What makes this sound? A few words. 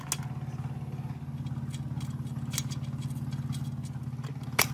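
motor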